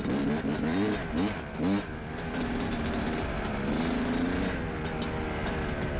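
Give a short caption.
Kawasaki dirt bike engine running under the rider, its pitch rising and falling with the throttle and gear changes.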